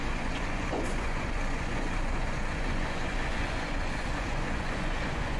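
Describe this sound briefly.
Heavy diesel engines of a tracked excavator and dump truck running steadily, with a few sharp knocks.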